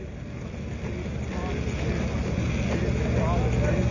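A low, steady rumble that swells over the first two seconds, with faint, distant voices over it.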